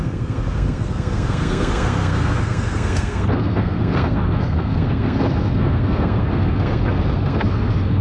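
Steady riding noise of a Suzuki Gixxer SF motorcycle on the move: wind and road hiss over a low engine rumble. About three and a half seconds in, the highest part of the hiss drops away abruptly.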